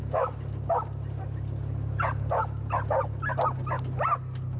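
A dog riding in a truck barks over and over in a quick string, about two or three barks a second. Under the barks runs the truck engine's steady low drone.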